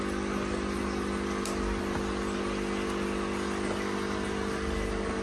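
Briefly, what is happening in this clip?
A steady mechanical hum made of several held tones over a low rumble, unchanging throughout, with a couple of faint clicks.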